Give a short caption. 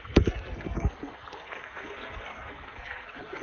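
Wind on the microphone and small waves lapping against the rocks, with scattered knocks and rustles from handling.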